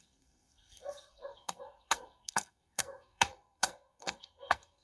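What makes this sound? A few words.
axe chopping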